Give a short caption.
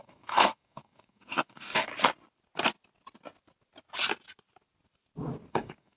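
Brown cardboard parcel packaging being torn and crinkled open by hand, in short, irregular crunching crackles.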